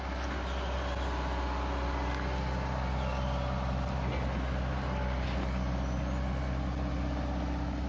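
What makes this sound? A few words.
excavator engine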